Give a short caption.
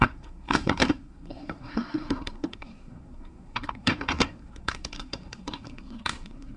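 Shell of a whole cooked crab cracking and snapping in irregular sharp cracks as it is cut and pried apart by hand.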